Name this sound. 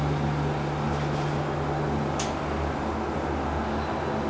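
elevator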